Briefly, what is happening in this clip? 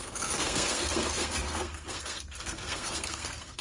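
Intermittent rustling and crinkling of a nylon canopy carrying bag and the paper and plastic packing inside it as it is handled and searched through.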